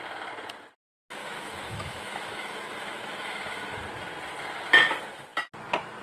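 Plastic spoon stirring and scooping sticky glutinous rice soaked in coconut milk in a metal pot, over a steady hiss. About four and a half seconds in, a loud sharp clank of the spoon against metal, then two lighter knocks.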